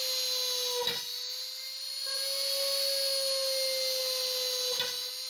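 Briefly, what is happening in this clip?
Electric rotary tool with a small drill bit, its motor whining steadily at high pitch as it bores holes through the plastic back cover of an old TV, dipping briefly in pitch a few times as the bit bites.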